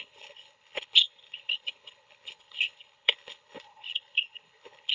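Tennis rally on a hard court: a sharp knock of a racket striking the ball just after the start, another about three seconds in, among many short high chirps and squeaks.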